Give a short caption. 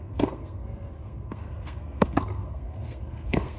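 Tennis balls struck by a racket and bouncing on a hard court.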